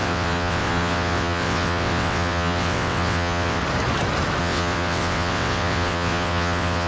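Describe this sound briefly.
Steady rain falling.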